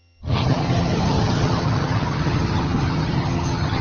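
A motor engine running steadily with a low hum, with two short faint high squeaks in the second half.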